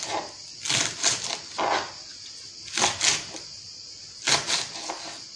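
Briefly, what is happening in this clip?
A knife chopping vegetables on a plastic cutting board: irregular clusters of sharp knocks, a few strokes at a time with short pauses between, over a steady high hiss.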